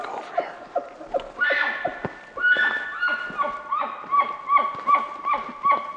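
A high, whistling elk bugle with overtones, rising into a louder scream about one and a half seconds in, then held as a long tone broken into rhythmic pulses about two and a half times a second. Quick footsteps on forest ground thud in step underneath.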